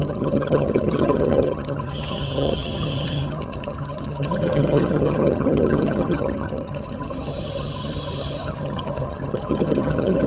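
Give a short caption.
Scuba diver breathing through a regulator underwater: a short hiss on each inhale.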